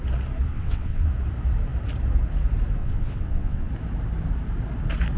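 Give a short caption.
Steady low street-traffic rumble.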